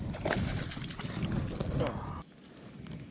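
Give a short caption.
Water sloshing and splashing beside a fishing kayak as a bass is reeled in and netted, with wind on the microphone and scattered knocks of the net and gear.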